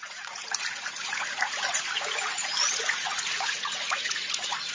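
Trickling water, fading in over about the first second into a steady patter of small splashes.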